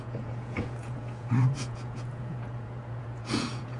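A man sniffling and breathing hard through the nose while eating very spicy noodles: a short snort about one and a half seconds in and a hissing breath near the end. His nose is running from the spice.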